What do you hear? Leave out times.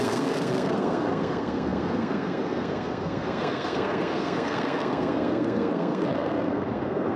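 A Rafale M naval fighter's twin M88 jet engines, a loud steady roar as it flies its display.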